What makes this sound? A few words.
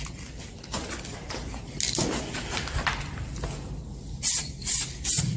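spray can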